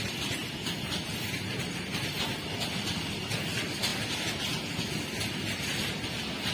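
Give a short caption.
Freight train of covered goods wagons rolling past close by: a steady rumble and rush of steel wheels on the rails, with light irregular clicks and knocks.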